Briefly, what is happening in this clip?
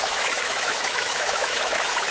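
Running water of a mountain stream.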